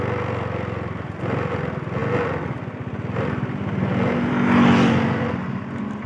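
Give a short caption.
Small motor scooter engine running while riding, with wind and road noise; the engine note rises and falls with the throttle.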